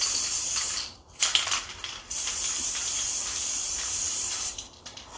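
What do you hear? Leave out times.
Aerosol can of gray spray primer spraying in long steady hisses as it sweeps back and forth over a football helmet, stopping briefly a few times.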